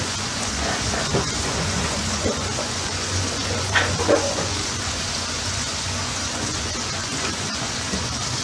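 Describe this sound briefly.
Skirt steak, onions and peppers sizzling steadily on a flat-top griddle.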